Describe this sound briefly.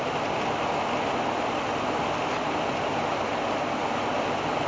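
Steady driving noise of a 1985 Hobby 600 motorhome on a Fiat Ducato base cruising at about 90 km/h: an even rushing of road and wind noise with a faint steady engine hum underneath.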